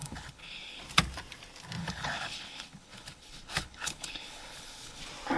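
A stock steering wheel being slowly worked off its steering shaft with its wiring fed through: low rubbing and rustling of plastic and wire, broken by a few sharp clicks about a second in and twice around three and a half seconds in.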